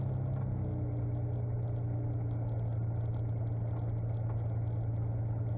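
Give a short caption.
1959 Daimler Ferret armoured scout car's Rolls-Royce straight-six petrol engine running at a steady low road speed.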